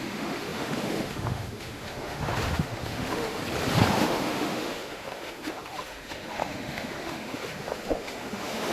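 Small sea waves lapping and washing up a sandy shore. The wash swells about three and a half seconds in and again near the end.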